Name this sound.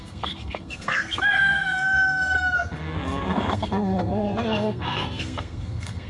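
rooster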